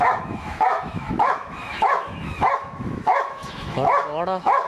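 Pit bull barking over and over, about one bark every half second, with a wavering whining call about three and a half seconds in.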